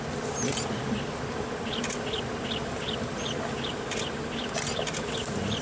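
Insects buzzing steadily, with a short high chirp repeating about two and a half times a second from about two seconds in, and a few sharp clicks.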